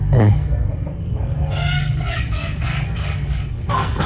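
A chicken clucking in the background: a run of short calls about two seconds long, starting near the middle, over a low steady hum.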